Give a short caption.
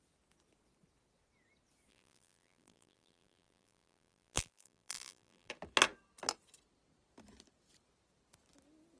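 Sharp metallic clicks and ticks of copper wire and steel pliers handled while wire is bent around a pendant frame.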